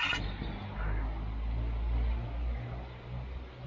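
Handling noise from a handheld remote controller and camera: one sharp click a moment in, then a faint low rumble.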